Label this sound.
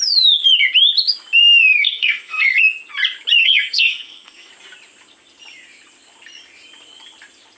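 magpie-robin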